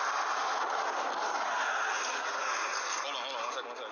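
Steady rushing noise of highway traffic beside a roadside stop, picked up by a police body camera's microphone, easing slightly toward the end, with a brief voice about three seconds in.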